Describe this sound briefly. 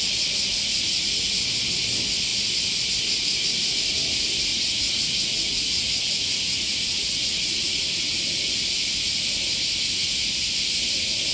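Steady, high-pitched hiss of an insect chorus, unchanging in level, over a faint low rumble.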